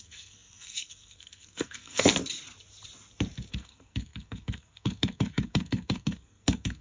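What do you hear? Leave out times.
Light taps, knocks and rustles of hands handling card and a MISTI stamping platform with a clear acrylic stamp.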